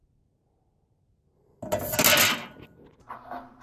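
Almost two seconds of near silence, then a sudden short burst of rustling noise followed by a few fainter clatters and knocks, like something being handled close by.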